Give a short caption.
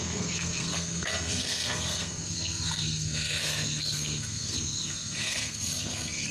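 Animal calls, short and scattered, over a steady high-pitched hum.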